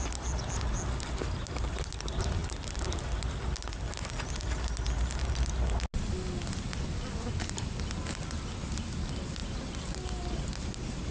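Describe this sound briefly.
Charcoal fire crackling under a spit-roasting duck: irregular sharp pops and snaps.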